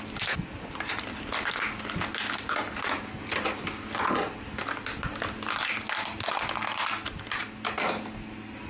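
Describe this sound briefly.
Plastic and card screwdriver packaging being slit with a knife and crinkled as the tool is pulled out.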